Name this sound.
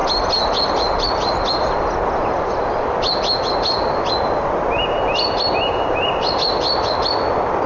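bird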